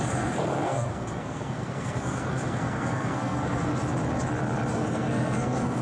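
Off-road vehicle engines running with a steady low hum.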